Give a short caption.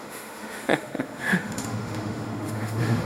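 A few light metal clicks as a small pointed tool pries at the steel faceplate of a dividing head.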